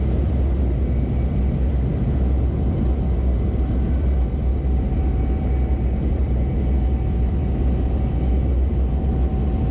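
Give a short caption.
Steady, unbroken drone of a high-wing light aircraft's engine and propeller in level flight.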